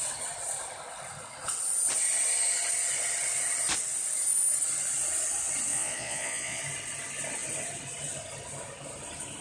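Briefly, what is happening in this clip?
Automatic circular-hemming sewing units running, with a loud steady hiss of compressed air throughout.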